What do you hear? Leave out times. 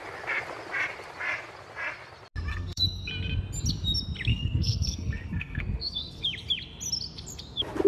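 A flock of mallard ducks quacking in a quick steady rhythm.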